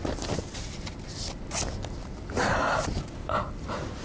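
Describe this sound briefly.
Scattered clicks, knocks and rustles of clothing and paper being handled close to the microphone.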